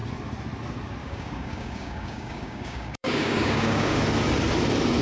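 Roadside street traffic: a steady noise of passing vehicles and motorbikes. A little over two and a half seconds in it cuts off abruptly and a louder, rougher outdoor noise takes over.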